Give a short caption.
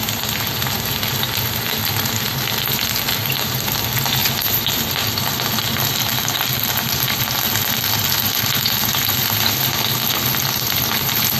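Marinated chicken skewers sizzling on a ridged grill pan, a steady crackle and spit over a low hum.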